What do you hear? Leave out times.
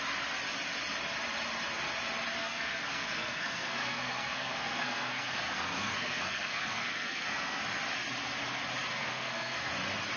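Vertical log band saw running and cutting through a log, a steady loud hiss of blade on wood, with a faint hum underneath that shifts now and then.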